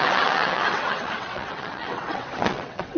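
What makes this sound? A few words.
audience laughter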